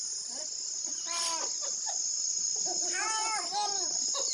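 Steady high-pitched chirring of night insects, typical of crickets, with people's voices calling out over it about a second in and again around three to four seconds in.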